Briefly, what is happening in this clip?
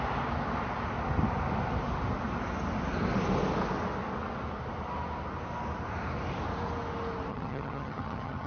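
Highway traffic passing close by: a steady stream of cars and trucks, the tyre and engine noise swelling and fading as each vehicle goes past.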